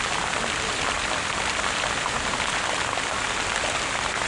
Budapest, Palatinus strand, Hungría - Water and light show in fountain
Recorded with the XY microphone of a Zoom H&.